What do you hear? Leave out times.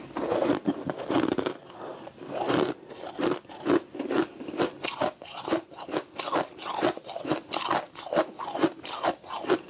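Close-up crunching and chewing of powdery ice, packed by hand into balls.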